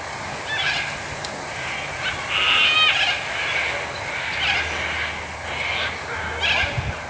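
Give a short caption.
Wild birds calling over and over.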